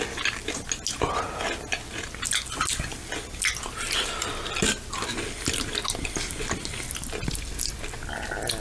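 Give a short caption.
Close-miked chewing and crunching of chocolate-covered potato chips, many small irregular crisp crackles.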